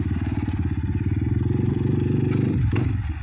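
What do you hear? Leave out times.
Motorcycle engine running while the bike is ridden, heard from the rider's seat, with a steady low drone.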